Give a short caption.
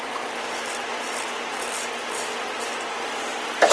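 A few faint scrapes of a shavette blade across lathered stubble.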